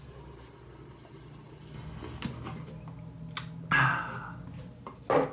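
A man sipping hot coffee from a paper cup: a faint slurp, a sharp click, then a breathy exhale that fades over about a second. Near the end there is a single sharp knock as the cup is set down on the wooden table.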